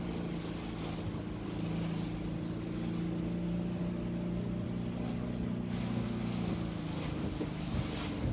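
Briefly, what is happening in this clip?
Pilot boat's engine running under way, with wind buffeting the microphone and water rushing past the hull.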